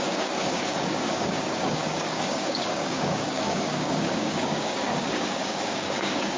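Steady hiss with faint crackles from cooking over an open wood fire, with one sharp crack late on.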